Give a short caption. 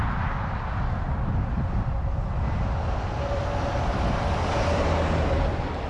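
Case IH 8120 Axial-Flow combine running steadily while harvesting corn: an even, low engine rumble.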